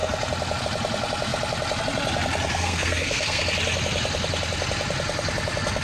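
A fishing boat's engine running steadily under way, a fast, even pulsing beat over a constant low hum. A rushing hiss swells briefly about two and a half seconds in.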